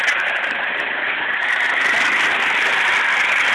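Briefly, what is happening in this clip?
Engine of a John Deere riding lawn tractor running as it is driven off-road.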